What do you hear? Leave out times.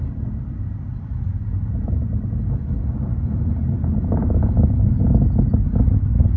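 Distant rumble of a SpaceX Falcon 9 rocket's first stage (nine Merlin engines) climbing after launch, heard from about ten miles away.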